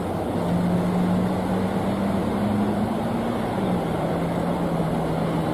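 Steady low rumble of distant engine noise, with a humming engine tone that rises slightly and then drops in pitch about three and a half seconds in.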